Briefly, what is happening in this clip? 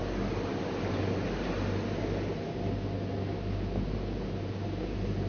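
Motor vessel Ali Cat's engines running with a steady low drone and hum, heard from inside the passenger cabin.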